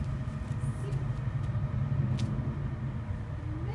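A steady low rumble, swelling a little around the middle, with one sharp click about two and a half seconds in.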